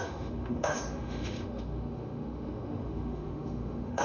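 A metal spoon clinking against stainless steel mixing bowls while spinach is spooned between them: a few sharp clinks, the loudest near the end.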